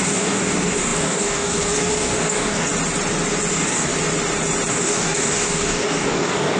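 Arc welding on a steel container-ship cell guide, a steady crackle over a constant mechanical hum.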